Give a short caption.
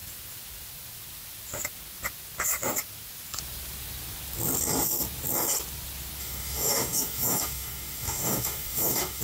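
Pointed steel dip-pen nib scratching across paper in many short strokes with brief pauses between them, as cursive letters are written.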